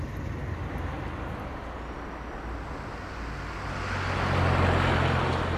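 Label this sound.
vehicle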